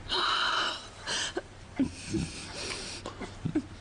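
A loud, breathy gasp about half a second in, then a shorter breath. A couple then kisses, with soft short lip sounds and breathing.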